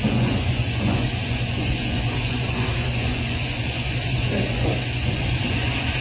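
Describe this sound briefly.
Stage fog machine hissing steadily as it blows a jet of fog, with a low hum underneath.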